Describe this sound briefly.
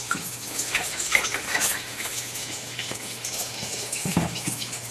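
A whisk stirring a simmering cream sauce in a stainless steel skillet: liquid sloshing and bubbling, with many light clicks of the whisk against the pan.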